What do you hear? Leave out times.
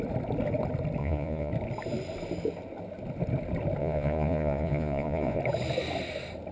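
Scuba diver breathing through a regulator underwater.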